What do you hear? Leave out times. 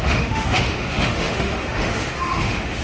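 Freight train of hopper wagons rolling past close by: a steady low rumble of wheels on rail, with frequent irregular clicks and clanks from wheels over rail joints and a few brief squeaks.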